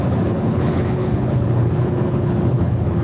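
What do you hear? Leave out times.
Supercharged 3.0-litre V6 of an Audi S4 B8.5 tuned to Stage 2+ with an X-pipe and APR intake, running steadily at cruise for most of the time.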